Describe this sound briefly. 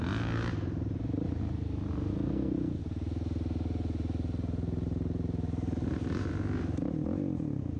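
Kawasaki KFX400 quad's single-cylinder four-stroke engine running at low speed, its pitch rising and falling with the throttle.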